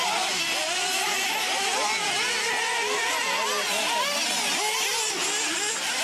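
Several nitro RC buggies' small two-stroke glow-fuel engines running at high revs together, their pitches rising and falling as they accelerate and back off around the track.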